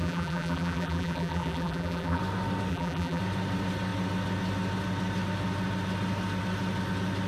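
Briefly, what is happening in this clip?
International 1086 tractor's six-cylinder diesel engine running steadily, driving a New Idea 486 round baler through its PTO shaft while the baler ties the bale with twine. A constant drone with a faint steady high whine, no change in speed.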